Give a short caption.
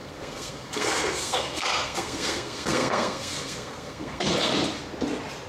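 Large stiff letter cards being picked up off the floor, slid and stood against a chalkboard ledge. Several sharp knocks and taps come among stretches of scraping and rustling.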